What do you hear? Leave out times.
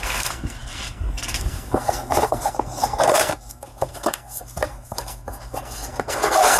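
A trading-card blaster box being unwrapped and opened by hand: plastic wrap and foil packs being torn and crinkled, in a string of sharp tears and rustles.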